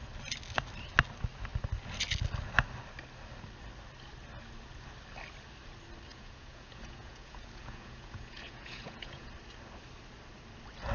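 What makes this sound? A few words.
kayak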